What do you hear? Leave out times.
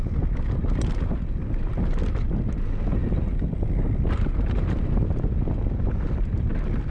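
Downhill mountain bike ridden fast over a dry, rocky dirt trail: wind rushing over the microphone, tyres rumbling on the ground, and scattered sharp knocks and rattles of the bike over bumps and drops.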